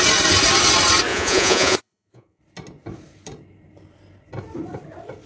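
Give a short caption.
Angle grinder with a sanding disc running against a steel knife blade, a loud, steady grinding hiss.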